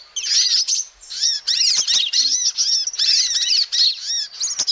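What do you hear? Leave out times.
Sunbird lure calls, kolibri ninja and crimson sunbird: a dense, continuous stream of high, thin, overlapping chirps and twitters with only brief pauses.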